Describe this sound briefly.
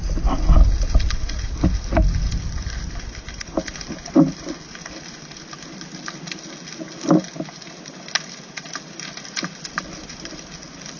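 Underwater sound through a camera housing on a speargun.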